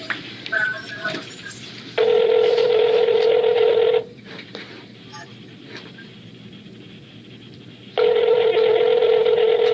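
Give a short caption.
Phone ringback tone heard through the handset's speaker.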